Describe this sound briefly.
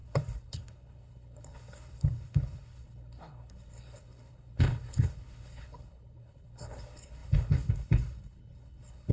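Hand stretching and folding a sticky, shaggy bread dough in a stainless steel bowl: soft wet squelches and thumps as the dough is pulled up and slapped back down, at irregular intervals.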